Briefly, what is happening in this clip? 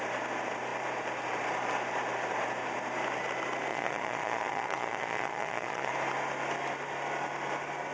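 A car driving along a winding paved road: steady tyre and wind noise.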